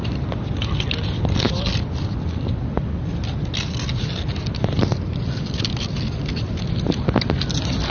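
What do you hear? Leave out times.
Irregular light scratching and rustling: a calico kitten's claws scraping a thin tree trunk and pawing through dry grass and leaves.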